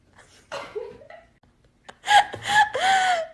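A person laughing: a short laugh about half a second in, then a run of quick laughs, building to a louder, drawn-out laugh near the end.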